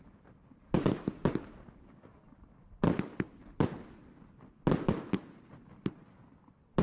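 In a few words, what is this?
fireworks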